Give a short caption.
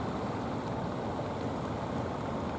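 Steady rushing noise of wind and surf on the open sea, even throughout without breaks.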